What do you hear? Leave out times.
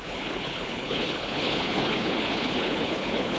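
Recorded ocean surf fading in: a steady wash of breaking waves that grows louder throughout.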